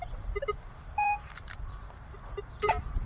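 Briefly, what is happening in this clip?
Minelab Equinox 900 metal detector giving short target beeps at several pitches as its coil is swept over buried metal, mostly one mid tone with some higher and lower ones.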